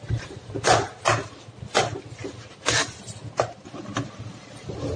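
Metal spoon stirring and mashing thick semolina halwa in a coated pan, with soft scraping and about half a dozen sharp knocks of the spoon against the pan at uneven intervals.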